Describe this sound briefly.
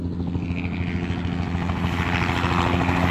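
Helicopter flying past low.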